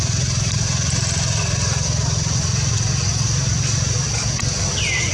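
A motor vehicle engine idling steadily, a low pulsing rumble. A steady high insect drone runs under it, and near the end a bird gives one short falling whistle.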